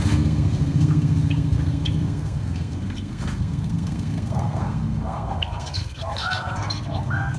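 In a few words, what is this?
vehicle engine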